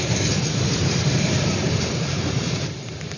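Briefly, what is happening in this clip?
A loaded babaranjang coal train's wagons rolling past, with a steady low rumble of wheels on the rails.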